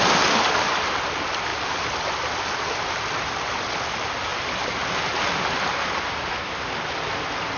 大屯溪, New Taipei City, Taiwan - In the river and the waves interchange
Sound of the waves, Stream, In the river and the waves interchange
Zoom H2n MS+XY